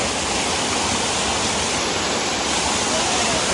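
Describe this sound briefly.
Rocky stream rushing steadily over stones and small cascades.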